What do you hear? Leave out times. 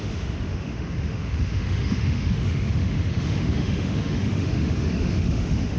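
Wind buffeting the microphone, a rumbling, uneven noise, with surf breaking in the background.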